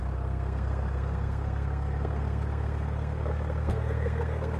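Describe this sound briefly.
Truck engine idling with a deep, steady rumble.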